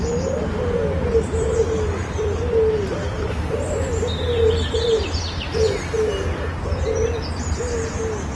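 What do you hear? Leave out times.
A pigeon cooing over and over in a long run of soft, low notes, with high bird chirps and peeps scattered over it and a steady low hum beneath.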